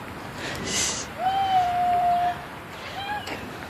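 A small child's voice calling from a distance: one long held note of about a second, then a shorter rising-and-falling call near the end.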